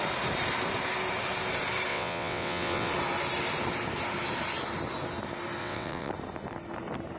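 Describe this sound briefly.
Boeing 747 airliner's four jet engines running steadily at taxi power as the jet swings round onto the runway for takeoff.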